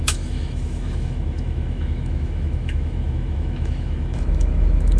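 Peterbilt 389's diesel engine idling steadily, heard as a low rumble inside the cab, with a sharp click about a third of a second in. The rumble grows louder near the end.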